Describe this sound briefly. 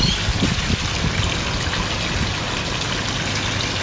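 Washing machine with water splashing and trickling into it.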